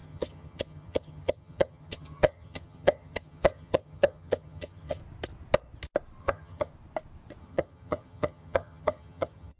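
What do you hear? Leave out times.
Wooden pestle pounding garlic, chilies and salt in a terracotta mortar.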